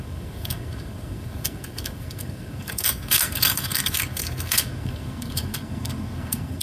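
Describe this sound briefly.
Fidget rings clicking against each other as they are handled, spun and stacked.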